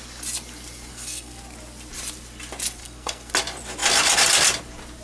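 Wooden spoon stirring thick cherry topping in a saucepan, scraping the pot: a few scattered scrapes, then a louder burst of quick scraping about three and a half seconds in.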